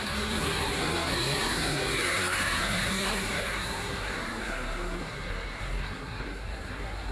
Hongkou District, Shanghai - walking in the Street
Walking along the street, The crowd and the sound of the store, Traffic Sound, Zoom H6+ Soundman OKM II
23 November, 12:16